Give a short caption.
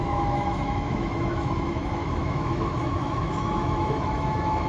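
Cabin sound of an SMRT C151C metro train slowing into a station: a steady rumble of wheels and running gear, with several whining motor tones that drift in pitch as it brakes.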